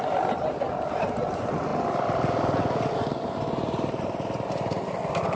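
Sendaren hummers on bapangan kites flying overhead, making a loud, steady buzzing drone with a held tone running through it.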